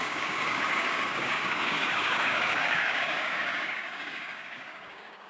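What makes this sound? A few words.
steam whistle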